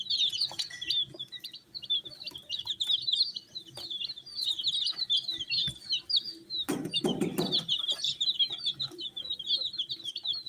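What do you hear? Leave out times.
A flock of baby chicks peeping constantly, many high-pitched cheeps overlapping.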